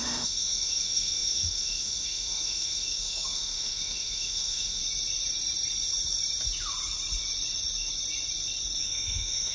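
Amazon rainforest insect chorus: a steady, high-pitched drone of crickets or similar insects. A single short falling whistle cuts in about seven seconds in.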